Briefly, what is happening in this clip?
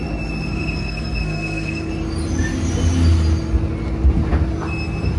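Interior running noise of a JR 205 series 3100 electric commuter train: a steady rumble of wheels on rail with a low motor hum.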